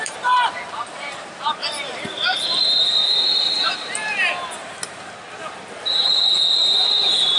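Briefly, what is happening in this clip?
Busy wrestling-arena sound.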